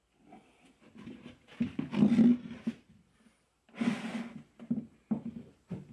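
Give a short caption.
Handling noise from stitching a rawhide banjo head onto a gourd: irregular rubbing, scraping and pulling of the hide, floss and gourd against a wooden workbench, with a few short knocks.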